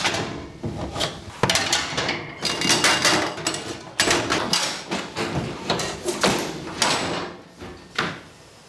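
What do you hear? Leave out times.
Tools and equipment being loaded into a pickup truck bed: a steel wheelbarrow, rake and long-handled tools clunking and clattering against the ribbed bed liner and each other in a rapid series of knocks and thuds.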